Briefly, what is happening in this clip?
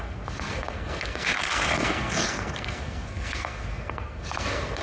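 Ice skates scraping and carving on rink ice in repeated swells.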